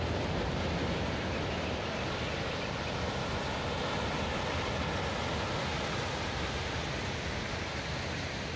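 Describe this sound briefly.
Sea surf washing over a rocky shore, with wind rumbling on the microphone.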